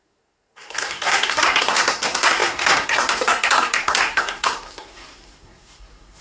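Audience applauding: a round of clapping that starts about a second in and fades out around five seconds in.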